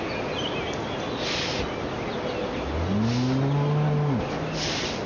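A Holstein-Friesian cow mooing once, about three seconds in: a single call of about a second and a half that rises in pitch and then holds before breaking off. Faint birdsong chirps underneath.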